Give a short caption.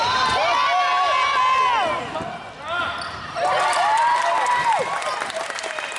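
Sounds of a basketball game in a large gym: a basketball bouncing on the hardwood floor, sneakers squeaking as players cut and run, and spectators talking and calling out, all echoing in the hall.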